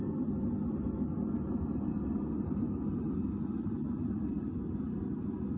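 Propane-fired stainless steel forge burning steadily: an even, low-pitched rush of burner and flame noise that does not change.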